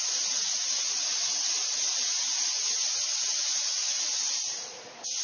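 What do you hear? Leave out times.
Compressed-air paint spray gun hissing as silver base coat goes onto a car bumper.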